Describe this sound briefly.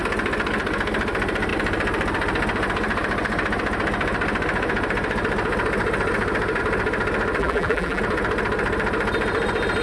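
Eicher 480 tractor's diesel engine idling steadily with a fast, even pulse.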